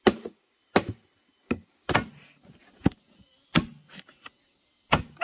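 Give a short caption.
Machete chopping bamboo.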